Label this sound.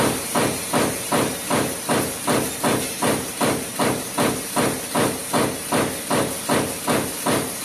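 punch press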